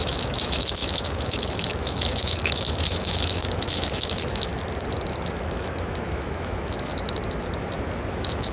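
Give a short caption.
Locks of hair rolled and rubbed between fingertips close to the microphone during a hair-cracking scalp massage: a crackling rustle that comes in stretches, with short pauses between them.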